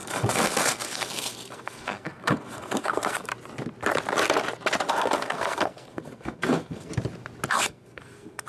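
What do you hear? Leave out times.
Clear plastic shrink wrap crinkling and tearing as it is pulled off a sealed box of trading cards, in irregular crackling, rustling handfuls.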